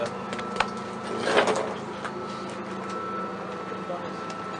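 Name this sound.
voices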